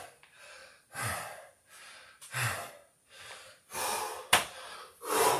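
A man breathing hard and rhythmically, winded from a set of burpees: a louder breath comes about every second and a half, with quieter ones in between. One sharp click is heard a little before the end.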